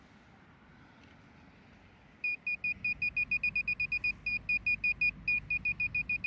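A handheld GP-Pointer metal-detecting pinpointer beeping rapidly, roughly eight short high beeps a second, starting about two and a half seconds in: it is alerting on a metal target in the dug plug of soil.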